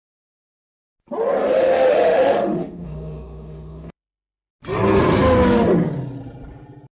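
Two loud reconstructed calls for extinct elephants, separated by a brief silence. The first call ends in a lower, steady rumble and cuts off suddenly. The second call falls in pitch as it fades away.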